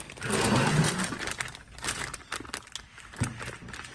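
Plastic zip-top bag full of metal flatware being handled, crinkling, with light clicks and clinks of the cutlery and of spoons on the table.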